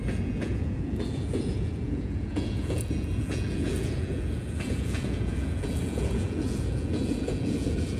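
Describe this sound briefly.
Freight train rolling past, with a steady low rumble and the clickety-clack of its cars' wheels over the rail joints.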